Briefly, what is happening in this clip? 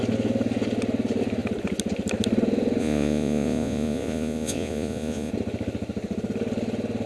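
ATV engine running at low, fairly steady revs as the quad picks its way down a rough, rocky trail.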